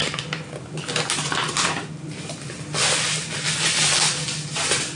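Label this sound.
cat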